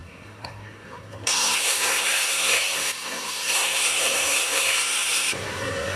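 Stanley angle grinder with a sanding disc running against the edge of a laminated chipboard panel, in two loud passes of about a second and a half each with a short break between. The first pass starts about one and a half seconds in.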